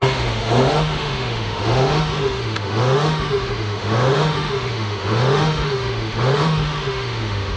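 Mitsubishi Lancer EX 1.8's four-cylinder engine revved in short repeated blips, about one a second, through an aftermarket dual-tip titanium exhaust. Each blip rises and drops back toward idle.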